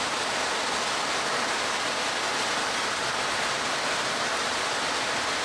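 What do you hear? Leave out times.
Steady rushing of running water.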